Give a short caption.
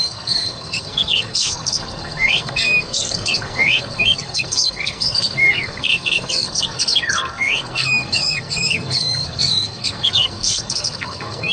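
Forest birdsong.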